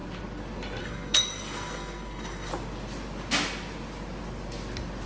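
A metal knife clinks down on a granite countertop about one and a half seconds in, ringing briefly. A duller knock and scrape follow about two seconds later as a rolling pin is set on the dough and rolling begins.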